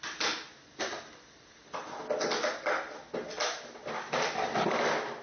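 Irregular clicks, knocks and rustles of things being handled in a clear plastic storage tub, growing denser from about one and a half seconds in.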